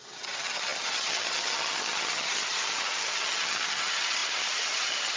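Welding on the tunnel boring machine: a steady, even hiss that fades in over about half a second and holds.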